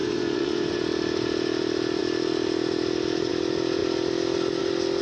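Vespa scooter engine running steadily while the scooter rides along at an even speed.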